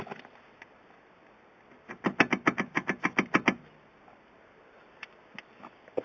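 Front drive shaft of a 1998 Subaru Legacy GT-B being shaken by hand, rattling out a quick run of sharp metal knocks, about seven a second for a second and a half, then a few single clicks. The knocking is the shaft's play, which the owner takes for a very loose front drive shaft.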